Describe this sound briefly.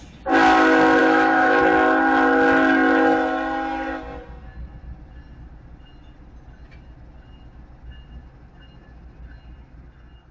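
Diesel locomotive air horn sounding a chord for a grade crossing.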